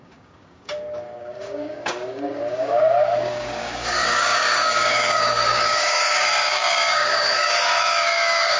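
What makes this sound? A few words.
bench grinder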